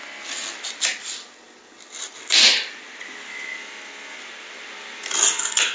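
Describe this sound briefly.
Kitchen knife slicing an onion on a plastic cutting board.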